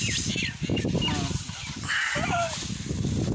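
Birds chirping and calling in short, scattered calls over a low, uneven rumble.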